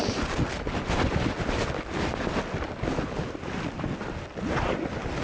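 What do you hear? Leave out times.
Wind buffeting the microphone in a steady rumble, with scattered soft thuds of a horse's hooves as it canters on a lunge line over wet turf.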